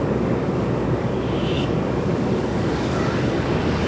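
Steady airliner cabin noise in flight: an even rumble and hiss of engines and airflow.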